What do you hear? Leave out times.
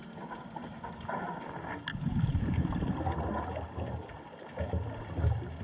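Underwater sound around a scuba diver.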